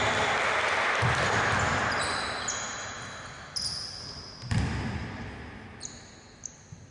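Basketball bouncing a few times on a hardwood gym court, with short sneaker squeaks, under a loud hiss-like wash of noise that starts at once and slowly fades.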